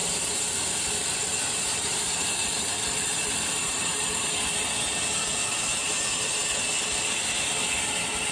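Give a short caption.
Large wheeled band saw running and cutting through a log: a continuous mechanical racket with a strong high hiss, its tone and loudness shifting a few times as the log is worked through the blade.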